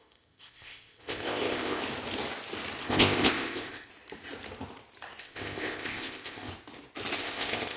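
Clear plastic bags crinkling and rustling as bagged plastic model-kit runners are handled and stacked, with the loudest crackle about two and a half seconds in.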